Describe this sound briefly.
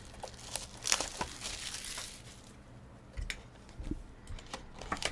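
Clear plastic shrink wrap being torn and crumpled off a box of trading cards.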